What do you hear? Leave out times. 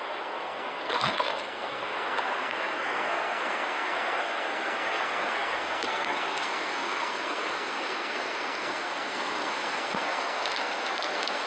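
Shallow river water running over stones, a steady rush with a few short sharp clicks.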